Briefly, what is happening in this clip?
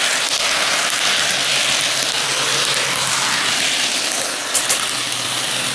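N gauge model train running along the track, heard from the camera car riding on it.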